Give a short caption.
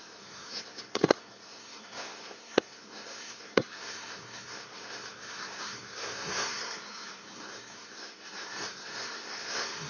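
A small dog scrabbling and scratching inside a bag: a long run of rustling and crinkling.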